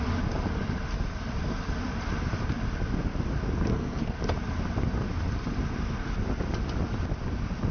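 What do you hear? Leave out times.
Steady wind rushing over the microphone of an action camera on a road bicycle moving at race speed, heaviest in the low end.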